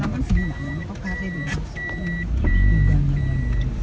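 A car's in-cabin warning beeper sounding a steady, high single-tone beep about once every three-quarters of a second, five beeps in all, over the low hum of the running engine. The engine rumble grows louder about two and a half seconds in as the car pulls away.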